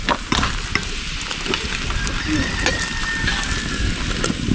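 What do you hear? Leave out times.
A small wood fire crackling, with many faint ticks and a few louder sharp pops or clicks.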